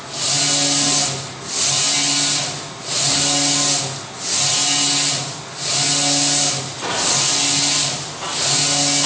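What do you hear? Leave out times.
Wide-format flex banner printer running, its print-head carriage shuttling back and forth across the media.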